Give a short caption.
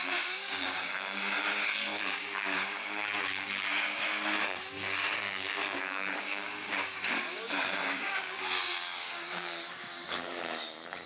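Align T-Rex 450L Dominator electric RC helicopter on 6S power flying aerobatics: the motor and gear whine and the rotor blades' chop rise and fall in pitch with each manoeuvre.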